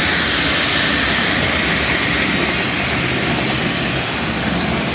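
Model electric trains running on a layout: a steady whir of the locomotive motors and the rolling of wheels on the track.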